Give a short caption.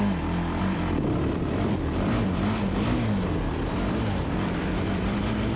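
Honda 450 ATV engine running under way.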